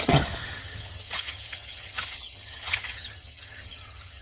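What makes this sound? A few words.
firewood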